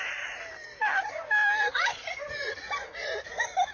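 Wordless human vocal sounds: a breathy rush of air for about a second, then high-pitched, broken laughing and whimpering.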